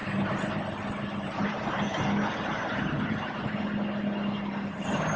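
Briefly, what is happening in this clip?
Semi-truck tractor's diesel engine running at low speed while it maneuvers a trailer.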